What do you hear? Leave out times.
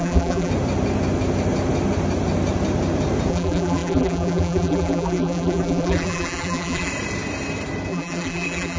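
Furukawa HCR1500ED-N hydraulic crawler drill rig drilling a blast hole: a loud, steady rattling of the rock drill over the engine, with air blowing dust out of the hole.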